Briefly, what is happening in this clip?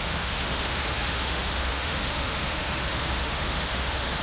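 Steady cockpit noise of a Boeing 737 MAX 8 in the climb: an even rush of air with a low hum beneath it. A few faint ticks sound over it.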